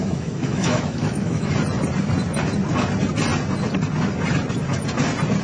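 Excavator engine running under load with a steady hum while its hydraulic jaw attachment tears and crushes scrap sheet metal: continuous irregular crunching, scraping and clanking of metal.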